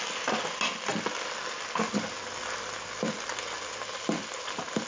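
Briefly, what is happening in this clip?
Cubes of beef brisket sizzling steadily in hot oil as they brown in an electric pressure cooker's inner pot on its browning setting.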